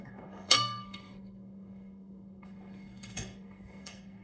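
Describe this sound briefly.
Metal spoons and forks clinking against ceramic bowls as they are set down.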